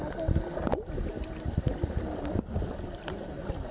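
Underwater sound picked up by a submerged camera: a muffled noise bed with a few sharp clicks and a faint wavering hum that comes and goes.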